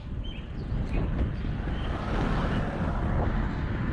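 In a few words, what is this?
wind noise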